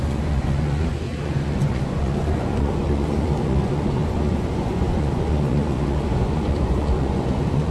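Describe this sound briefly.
Steady low mechanical drone of running machinery.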